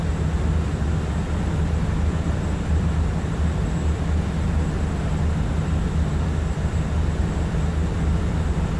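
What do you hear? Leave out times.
Jet airliner cabin noise in cruise flight: a steady, even rush of engine and airflow with a low hum, and a thin high whine on top.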